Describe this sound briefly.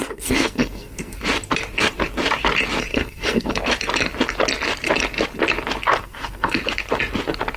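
Close-miked crunching and chewing of a black craquelin-topped cream puff (black crocan choux), its crisp crust crackling between the teeth.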